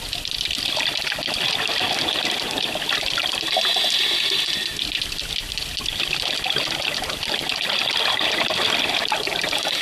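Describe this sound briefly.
Scuba diver breathing through a regulator underwater: a hiss on each inhale.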